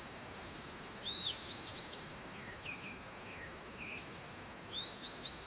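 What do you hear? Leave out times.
Steady high-pitched insect chorus, with a bird's short chirps breaking in now and then in small clusters.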